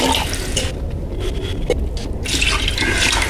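Water poured into a pot of rice and mutton gravy, faint: the cooking water being added to the rice for biryani.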